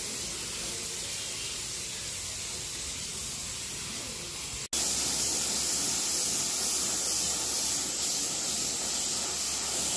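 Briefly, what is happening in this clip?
Compressed-air paint spray gun hissing steadily as it sprays paint onto a motorcycle fuel tank.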